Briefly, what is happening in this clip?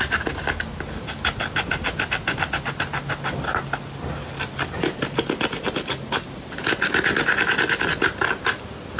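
Metal-tipped tool scraping pressed eyeshadow out of a makeup palette's pans.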